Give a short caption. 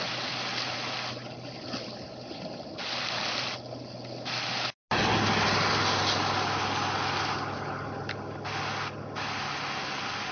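Creek water rushing and gurgling through an open gap in thin ice, a steady noise.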